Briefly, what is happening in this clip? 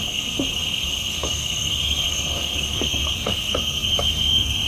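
Steady high-pitched whistle of HHO gas flowing from a balloon through a basketball inflation needle into a 26cc weed eater engine's carburetor, its pitch held even by a hand pressing on the balloon. Faint scattered clicks throughout.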